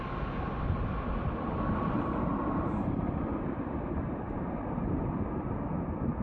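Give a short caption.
Boeing 747 jet engines as the airliner passes low overhead.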